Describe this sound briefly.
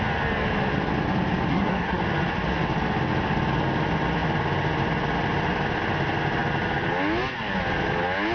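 Ski-Doo Mach Z snowmobile's two-stroke engine, ported by the owner, running under way with the revs rising and falling again and again as the throttle is worked.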